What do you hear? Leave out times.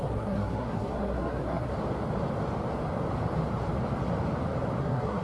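Freight train hauled by a VL10U DC electric locomotive running past, a steady low rumble of wheels on rail.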